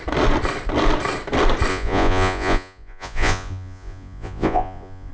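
Hand-powered pull-cord vegetable chopper: the cord is yanked over and over, each pull spinning the blades so they rattle and rasp through green beans in the plastic-lidded bowl. The pulling stops about two and a half seconds in, and a few sharp clicks follow.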